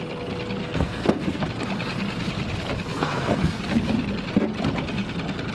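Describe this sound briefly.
Fishing boat's outboard motor running steadily, with a few scattered knocks of handling.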